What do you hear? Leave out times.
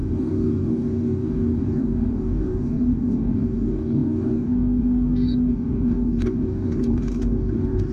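Kubota U-35-4 mini excavator's diesel engine running steadily at working speed, with a few sharp knocks along the way.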